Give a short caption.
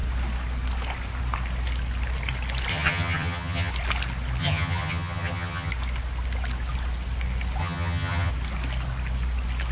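Sea waves breaking and washing on a rocky shore.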